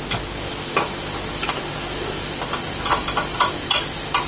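Light clicks of a steel lock pick working the pins of a five-pin euro cylinder lock, irregular and scattered, coming closer together near the end.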